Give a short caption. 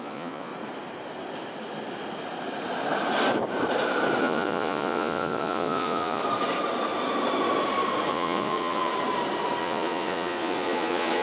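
London Underground electric trains: a train accelerating with a rising traction-motor whine and repeated sharp clicks from the wheels over the rails.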